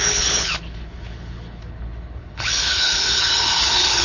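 Cordless drill-driver running in two bursts as it drives a screw into the timber of a wooden trellis: a short run ending with a dip in pitch just under a second in, then a longer run from about two and a half seconds in.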